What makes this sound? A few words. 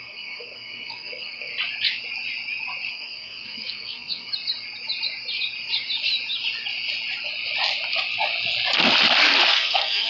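dog splashing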